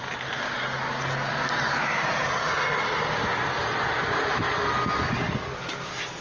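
A broad rushing noise swells up over a few seconds and fades again, with a few faint knocks about two-thirds of the way through.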